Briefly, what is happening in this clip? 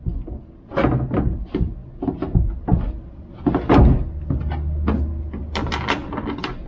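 Irregular clicks, knocks and clunks of hands working parts inside the stripped steel door shell of a 2012 Nissan Rogue, with plastic and metal pieces knocking in the door cavity as the handle assembly is fitted.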